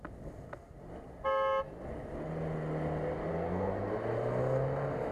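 A short car-horn toot about one and a half seconds in, then an off-road 4x4's engine revving up, its pitch rising and then held at high revs, typical of a vehicle giving it a lot of gas in soft ground.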